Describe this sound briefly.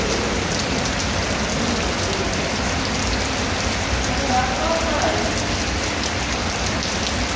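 Heavy rain falling steadily on a wet concrete path and grass, with many single drops ticking through the hiss.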